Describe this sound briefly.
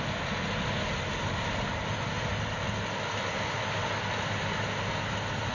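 Case IH 9120 Axial-Flow combine harvester running under load while cutting wheat.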